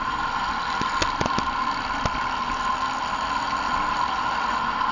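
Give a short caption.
Kart-cross racing buggy's engine heard onboard, running hard at a steady high pitch, with scattered sharp knocks and rattles.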